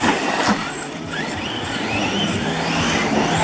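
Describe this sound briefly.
Two Mojave EXB and Talion EXB radio-controlled cars racing on dirt, their electric motors whining up and down in pitch as the throttle changes, with tyre and gravel noise.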